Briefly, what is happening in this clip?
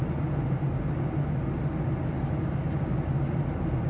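Steady in-flight cabin drone of a Boeing 737-700's CFM56-7B turbofan engines and rushing airflow, heard inside the cabin by the wing: an even low rumble that does not change.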